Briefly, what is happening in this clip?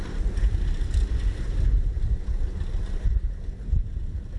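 Single-cylinder diesel engine of a two-wheel walking tractor running steadily under load as it pulls a trailer through mud, with wind rumble on the microphone.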